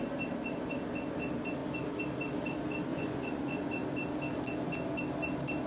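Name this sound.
laser machine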